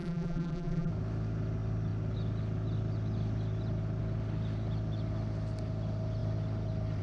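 Motorboat engine running steadily under way, a constant low drone that holds the same pitch throughout.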